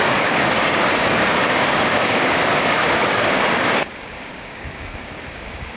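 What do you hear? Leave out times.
Mountain waterfall and rocky cascade rushing, a steady sound of falling water.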